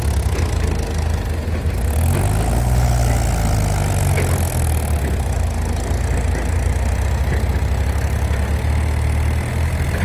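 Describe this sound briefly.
Mahindra 415 DI tractor's diesel engine revving as it pulls a trolley heaped with soil away, its pitch rising and falling. Later, the diesel engine of a Hyundai 210 hydraulic excavator running as it digs.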